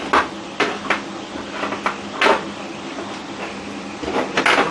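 Irregular light clicks and taps of small metal hand tools and wires being handled on a workbench, with a cluster of quicker taps near the end, over a faint steady hum.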